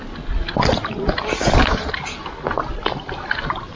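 Irregular splashes, sloshes and knocks in shallow weedy water as a landing net is worked at the bank, with a sharper splash about a second in and another near two seconds.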